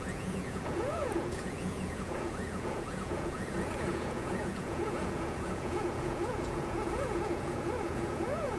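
Stepper motors of a GRBL-driven CNC laser engraver moving the axes through a raster job: faint whining tones that rise and fall in pitch over and over as the motors speed up and slow down, over a steady hum.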